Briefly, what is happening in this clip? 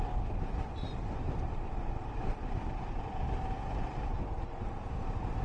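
Royal Enfield Himalayan motorcycle under way on the road: a steady mix of engine and road noise, with a constant hum held at one pitch.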